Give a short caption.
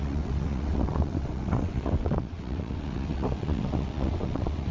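Wind buffeting the microphone over the rushing, churning wake of a fast-moving boat: a loud, dense rush with frequent gusty thumps.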